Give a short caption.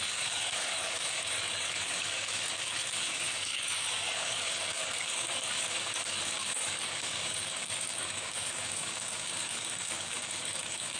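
Ragi kuzhi paniyaram batter frying in hot oil in the cups of a paniyaram pan on a low flame: a steady sizzle with fine crackling throughout.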